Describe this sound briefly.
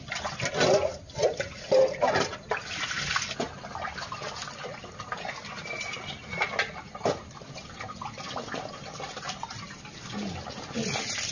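Water sloshing and splashing as hands wash something in a metal pot, with sharp knocks and clatters against the pot.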